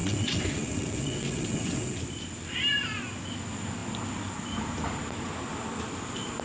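One short, high-pitched cat meow about three seconds in. Under it a faint chirping repeats roughly once a second, and two light clicks come near the end.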